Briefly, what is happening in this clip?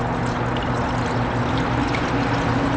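Premixed 50/50 antifreeze coolant pouring steadily from a gallon jug through a plastic funnel into the radiator of a Cummins diesel, refilling a drained cooling system. A faint steady low hum runs underneath.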